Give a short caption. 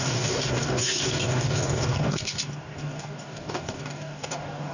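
Water running from a kitchen tap into the sink, splashing.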